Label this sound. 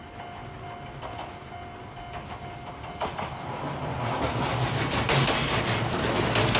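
train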